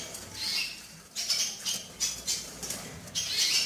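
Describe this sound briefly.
Caged canaries fluttering their wings and giving many short, high chirps, scattered irregularly throughout.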